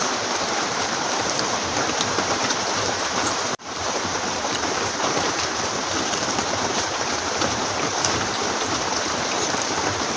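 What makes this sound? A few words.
rain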